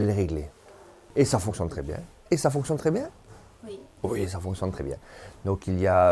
Court-St.-Étienne, Belgique - The school director
The school director is talking about his school to children and he explains what is Nonviolent Communication. This moment is recorded by children (6-8 years).
25 February 2015, ~17:00